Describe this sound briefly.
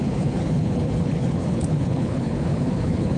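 Airbus A320 cabin noise on approach: the steady low rush of airflow and engines.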